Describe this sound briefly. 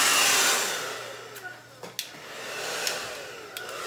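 Hair dryer blowing on high, pushing poured acrylic paint outward across the surface.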